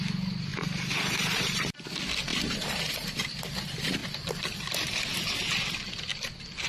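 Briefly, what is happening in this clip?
Hand-digging in soil: repeated scrapes and crackles.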